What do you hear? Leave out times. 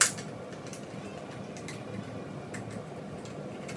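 Plastic clicks and ticks from fitting a 9-volt block battery into the battery compartment of a handheld insect and spider vacuum.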